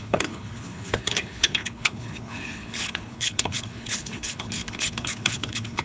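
Socket and ratchet working a bolt on a truck engine: irregular metallic clicks and clinks, several in quick succession at times.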